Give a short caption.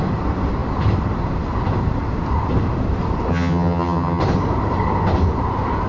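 Interior of a Nishitetsu Tenjin Ōmuta Line limited express train running on the line: a steady rumble of wheels on rail, with scattered clicks over the rail joints.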